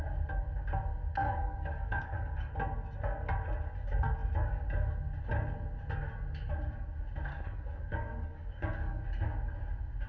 Stena Line, North Sea - up and down
metal steps on deck
26 August 2022